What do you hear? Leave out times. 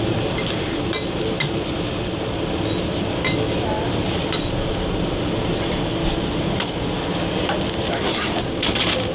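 Burger patties sizzling on a steel flat-top griddle, with a metal spatula and knife clinking and scraping against the plate many times.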